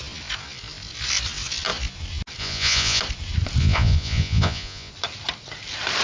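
A small hooked fish being swung out of the water on a fishing pole: scattered sharp clicks and rustles, with a cluster of low thuds and the loudest click about four seconds in.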